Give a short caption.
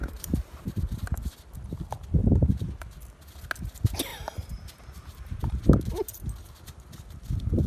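A dog leaping and snapping at falling snowflakes: irregular heavy thumps as its paws land in the snow, mixed with sharp clicks of its jaws snapping shut.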